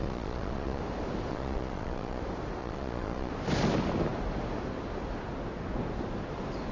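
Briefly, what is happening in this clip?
Fast, rain-swollen river rushing, a loud, steady roar of water with a deep rumble.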